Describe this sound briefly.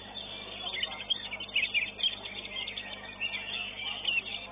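Kacer (Oriental magpie-robin) singing: a fast, continuous run of short chirps and whistles. It is heard through a CCTV microphone that cuts off the highest tones.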